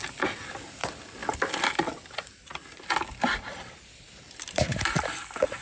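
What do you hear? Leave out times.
Cleaver chopping meat on a wooden cutting board: irregular sharp knocks.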